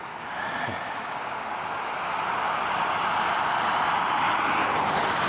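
A car passing on a two-lane highway: the road and tyre noise swells steadily for several seconds, peaks about four and a half seconds in, then eases off.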